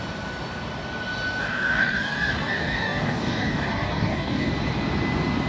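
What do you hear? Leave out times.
Jet engines of a FedEx twin-engine jet spooling up to takeoff power.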